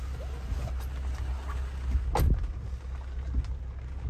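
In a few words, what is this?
car door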